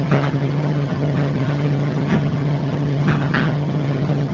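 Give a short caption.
Indesit IDC8T3 condenser tumble dryer running: a steady low hum from the motor and turning drum, with irregular light clicks and knocks from the tumbling load.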